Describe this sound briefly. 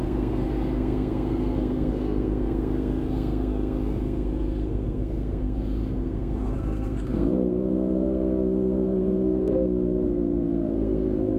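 Motorcycle engine running steadily under way, over low road and wind rumble.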